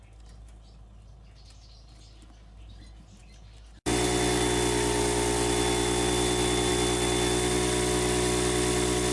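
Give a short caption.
Air compressor running steadily and loudly, feeding air into a lawn-tractor tyre whose bead is being popped onto the rim with ignited brake-cleaner spray.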